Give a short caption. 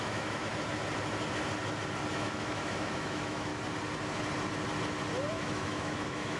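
Diesel locomotive engine running steadily, a constant drone with a few held tones.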